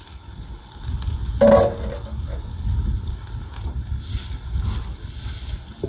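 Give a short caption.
Metal cookware knocking and clinking.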